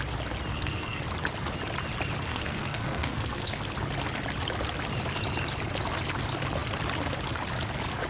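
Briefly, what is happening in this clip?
Steady rush of running water, like a flowing stream, with short high chirps scattered through it.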